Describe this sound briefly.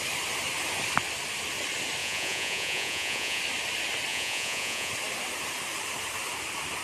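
Steady rushing of flowing floodwater, even throughout.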